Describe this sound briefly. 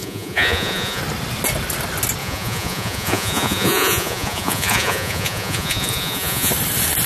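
Wood fire burning in a campfire and a small twig stove, with scattered crackles and pops. Over it come a few knocks and scrapes of cookware being handled.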